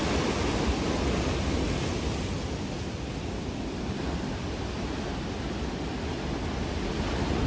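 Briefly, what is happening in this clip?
Rough sea surf breaking and rushing up the shore in a loud, continuous wash of waves.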